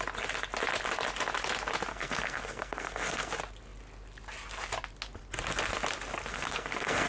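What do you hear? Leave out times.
Packaging crinkling and rustling as a padded mailing bag and a bubble-wrap pouch are opened and handled.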